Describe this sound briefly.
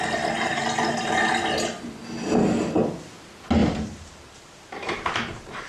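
Liquid poured into a glass Erlenmeyer flask to make dilute hydrochloric acid.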